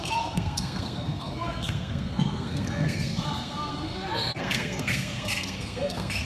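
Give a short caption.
Basketball bouncing on a hardwood gym floor during play, a run of irregular thuds in a reverberant hall, with voices of players and spectators throughout.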